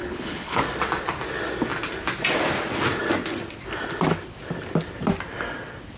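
Footsteps and rustling through debris on a cluttered floor, with a knock about half a second in and two sharper knocks about a second apart in the second half.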